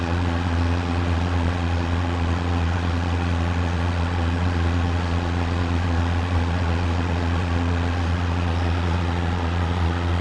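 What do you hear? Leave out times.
A steady low hum over an even rushing noise, with no change in level.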